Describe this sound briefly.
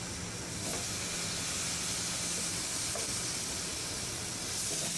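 Marinated chicken thighs sizzling on a hot gas grill grate as they are laid down one by one.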